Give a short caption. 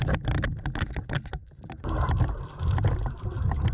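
Scuba diver breathing through a regulator underwater: rumbling rushes of exhaled bubbles alternating with hissing inhales.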